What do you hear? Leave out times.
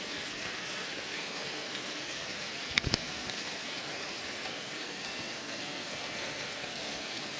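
Steady rushing hiss of hot-spring water flowing and splashing into an outdoor rock bath.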